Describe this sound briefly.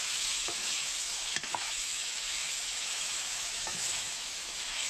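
Pieces of toad meat sizzling as they fry in a wok, stirred with a metal ladle.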